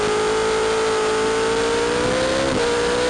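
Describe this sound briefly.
Honda VFR's V4 engine heard on board at track speed, loud, its pitch climbing under acceleration and dropping sharply at gear changes.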